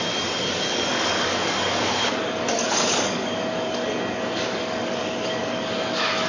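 TIG welding arc on a sheet-metal cone, giving a steady hiss with a thin high whine. About two seconds in, this gives way to a steady workshop hum with a few sharp metal clinks and knocks as the cone is handled.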